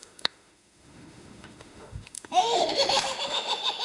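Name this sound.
baby laughter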